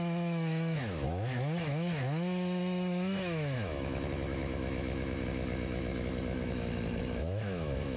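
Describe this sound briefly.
Chainsaw revved up and down in repeated quick throttle bursts while felling walnut trees, over the steady run of a diesel machine's engine.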